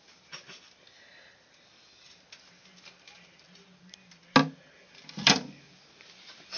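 A few sharp knocks over a faint steady hum: two loud ones about four and a half and five and a half seconds in, a softer one about half a second in and another near the end.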